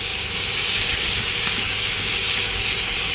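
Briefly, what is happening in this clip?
Clams in their shells sizzling and steaming on a hot pan, a steady hiss.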